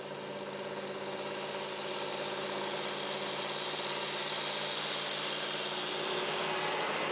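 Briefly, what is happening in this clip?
Large farm tractor's diesel engine running steadily under load while pulling a plough.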